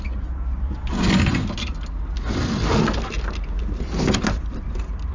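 Sailboat mainsheet traveller car sliding along its metal track as the new control line is hauled through its blocks. Three rattling, clicking runs, about a second and a half apart.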